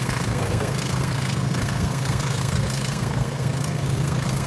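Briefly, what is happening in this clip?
English Electric Class 20 diesel locomotive engine running steadily with the train under way, a low drone heard through an open carriage window. It is mixed with wheel-on-rail noise and wind rush, and has a thin high whistle above.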